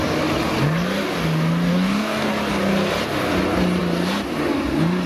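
Nissan Patrol 4x4's engine revving hard under load off-road, its pitch rising about half a second in, holding, then dipping and rising again near the end with the throttle. By its sound, the commentator takes it for a modified, swapped engine.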